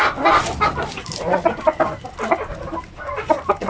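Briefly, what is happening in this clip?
Native chickens clucking: a busy, unbroken run of short clucks.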